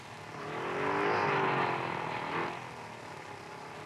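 A motor vehicle drives past. Its engine grows louder to a peak about one and a half seconds in, then fades away.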